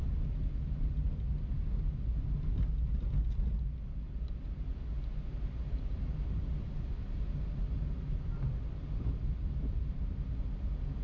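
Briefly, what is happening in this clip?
Steady low rumble of a car driving, engine and road noise.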